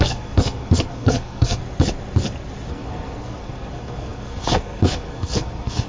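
A hand sweeping across watercolour paper, brushing off eraser crumbs, in quick strokes about three a second: a run of about eight, a pause, then four more.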